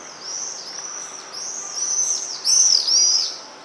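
A group of swifts screaming in flight: a string of short, shrill calls that rise and fall in pitch, several overlapping, growing louder to a peak about three seconds in and then dropping away.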